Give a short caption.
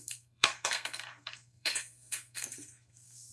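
Felt-tip marker scratching across paper in quick short strokes while colouring in a drawing.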